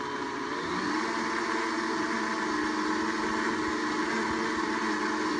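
Blendtec countertop blender running at high speed, blending a milk, ice and strawberry protein shake; its motor pitch rises about half a second in, then holds steady.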